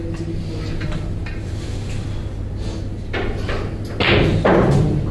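Two loud knocks about half a second apart near the end, over a low steady hum.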